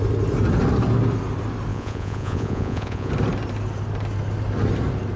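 A steady low, engine-like rumble that swells loudest about half a second in and rises again twice more near the end.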